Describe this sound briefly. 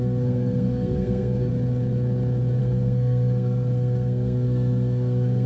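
Steady drone of the MD-88's rear-mounted Pratt & Whitney JT8D-219 turbofan engines, heard from inside the cabin close to the engine: a loud low hum with several steady tones, some of which waver in a slow beat.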